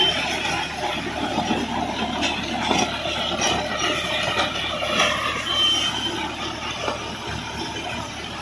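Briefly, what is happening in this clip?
John Deere 5405 tractor's three-cylinder diesel engine running steadily under load while it drives a Shaktiman rotavator, whose spinning blades churn the soil and chop banana plant stems and leaves into it.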